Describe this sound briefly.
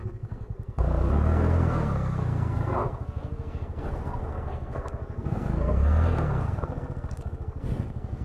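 Honda Activa scooter engine running under way.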